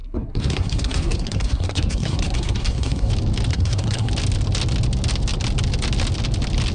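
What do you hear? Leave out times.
Heavy rain pelting a vehicle's roof and windshield, heard from inside the cab: a dense, loud patter of drops over a low rumble.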